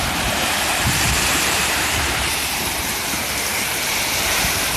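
Ocean surf breaking and washing up the beach as a steady hiss, with wind buffeting the microphone in a low rumble.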